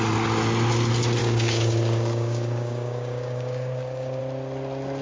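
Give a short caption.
Volvo rally car on a gravel stage, engine pulling hard.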